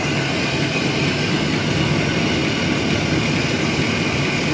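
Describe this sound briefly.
Two-colour printing napkin folding machine (300 mm napkin size) running steadily: a dense, fast, even mechanical rattle of rollers and folding parts over a steady low hum.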